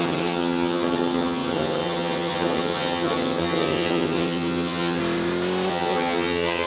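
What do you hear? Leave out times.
PowerPod paramotor's engine and small ducted fan running at low throttle. Its pitch wavers.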